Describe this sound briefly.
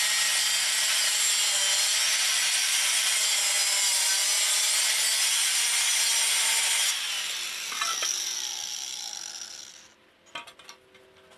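Angle grinder with a thin cut-off wheel slicing through the bell housing of an old VW transmission case, a steady, high-pitched grinding.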